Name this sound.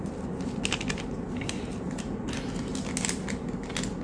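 plastic packaging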